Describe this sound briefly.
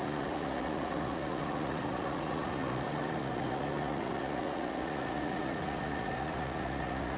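Rental go-kart's small petrol engine running steadily as the kart laps the track.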